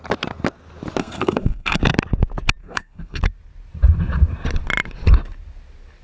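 Irregular clicks, knocks and scrapes of an action camera being handled and moved close to the microphone, with low rumbles from about four seconds in, then quieter near the end.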